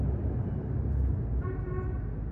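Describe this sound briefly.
Street traffic.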